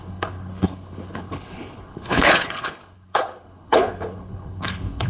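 A bandy stick strikes a bandy ball in a lifted shot, the blade meeting the ball from underneath: one sharp, loud crack about two and a half seconds in. Two softer knocks follow about a second and a second and a half later.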